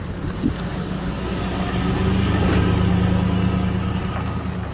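A van driving off along a gravel road, its engine and tyres growing louder for the first few seconds, then fading as it pulls away. A sharp click sounds near the start.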